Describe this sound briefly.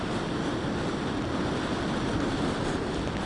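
Steady rushing of air over the onboard microphone of a Zagi RC flying wing in flight, mixed with the run of its electric motor and propeller, even and unbroken throughout.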